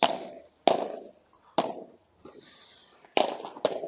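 Padel ball being hit during a rally: five sharp pops at uneven spacing, the last two close together near the end.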